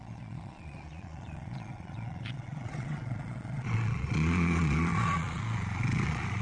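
TVS Star City 100 cc motorcycle's single-cylinder engine running at low revs, then revved hard about four seconds in as the bike is lifted into a wheelie, with a second sharp rev a little later.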